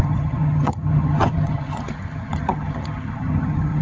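Three sharp knocks on a plastic tray table from handling the camera and coin, the loudest about one and a half seconds in, over a low steady hum.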